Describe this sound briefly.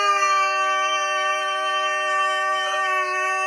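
Human voices holding one long, steady howl, dog-style.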